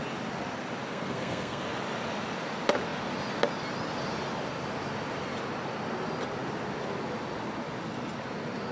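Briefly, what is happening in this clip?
Steady street traffic noise of cars passing on a city road.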